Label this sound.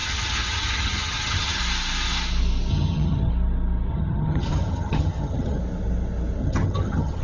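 toilet flush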